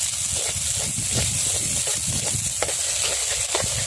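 Chopped tomatoes and onions frying in oil in a clay pot while a metal spatula stirs them. There is a steady sizzle with scattered scrapes and taps of the spatula against the pot, over a low rumble.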